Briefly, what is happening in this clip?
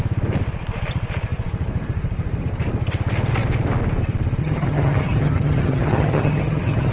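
Motorcycle engine running steadily while riding along a dirt trail, with rough crackling and crunching from the tyres and bumps over the dirt surface.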